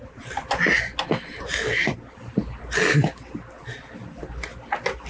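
Mostly quiet, with a few faint clicks. About two and a half seconds in, a person lets out a short gasping breath after holding it.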